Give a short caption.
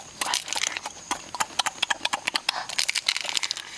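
People eating cooked crab.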